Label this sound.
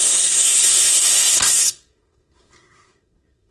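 air blow gun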